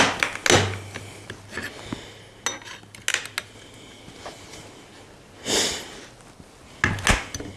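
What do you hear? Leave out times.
Sharp metallic clinks and taps of a chisel and a claw hammer against an aluminum bar as a clamped mold is pried open.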